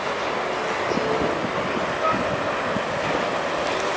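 Steady rail yard noise of trains and their equipment running, with irregular low knocks in the middle.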